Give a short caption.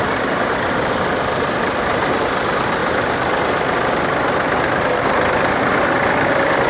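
Engines of several vintage tractors running as the tractors drive slowly past one after another.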